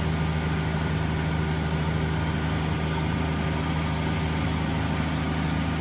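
Case IH Steiger STX535 Quadtrac's Cummins QSX15 diesel engine running under load while pulling an air seeding drill, heard inside the cab as a steady low drone.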